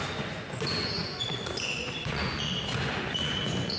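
Basketball players' shoes squeaking on a gym floor during play: a quick string of short, high squeaks at changing pitches, over the thuds of the ball bouncing and of footfalls.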